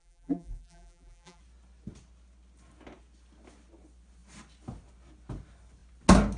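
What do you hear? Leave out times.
Knocks and thuds from a heavy steel gun safe being worked and shifted by hand, with tire irons and golf balls knocking against it and the floor.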